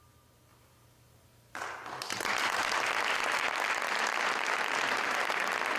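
A faint held high tone dies away, then after a brief hush an audience breaks into applause about two seconds in, clapping loudly and steadily.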